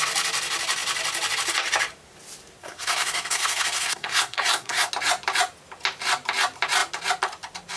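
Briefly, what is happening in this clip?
A wooden block rubbed by hand on sandpaper laid flat on a board, in long stretches and bursts of short strokes with pauses between.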